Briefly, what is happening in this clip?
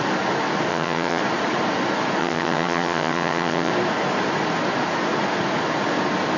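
AMEIFU FXAP2W HEPA air purifier's fan running through its speed settings.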